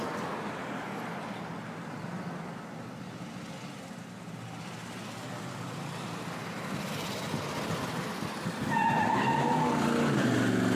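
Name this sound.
car burnout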